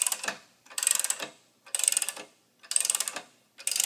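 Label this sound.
ratchet wrench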